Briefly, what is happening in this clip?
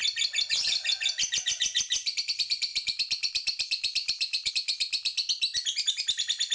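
Lovebird giving its long chattering trill ('ngekek panjang').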